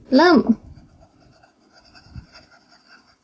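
Pencil scribbling back and forth in every direction to shade in an answer bubble on a paper answer sheet: a faint, quick, irregular scratching that lasts about three seconds.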